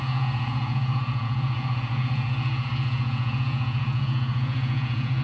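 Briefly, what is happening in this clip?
HO scale model diesel locomotive running on the layout: a steady low diesel-engine drone with a fast, even pulse and no change in pitch.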